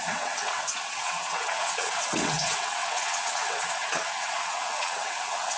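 Small puris deep-frying in hot oil in a kadai: a faint, steady sizzle with scattered small crackles.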